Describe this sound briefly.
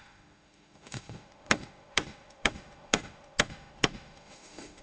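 Small hatchet chopping into wooden poles, trimming off branches.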